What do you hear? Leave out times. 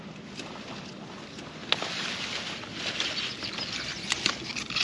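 Pea vines rustling and pea pods being picked by hand.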